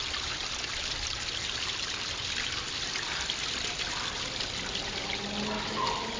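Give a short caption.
Water trickling and splashing steadily as a small pump-fed waterfall spills over stacked rocks into a garden pond.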